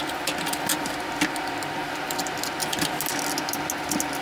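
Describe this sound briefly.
Irregular small clicks and taps of plastic and metal parts as a rotary controller's housing is taken apart to get at its encoder, over a faint steady hum.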